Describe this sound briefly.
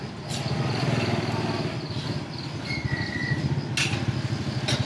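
Crickets chirping in a steady pulsing trill.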